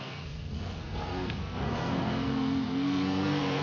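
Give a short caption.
Off-road race buggy engine revving hard under throttle on a dirt hill climb, rising and falling.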